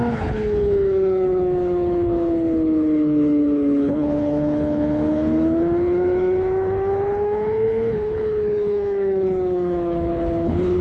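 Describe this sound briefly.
Yamaha R6 inline-four engine through a LeoVince full exhaust, revving high. The note climbs and falls in pitch again and again as the bike accelerates and rolls off.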